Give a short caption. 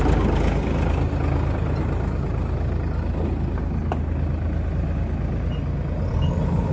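Diesel engines of a Powertrac tractor and a JCB 3DX backhoe loader running.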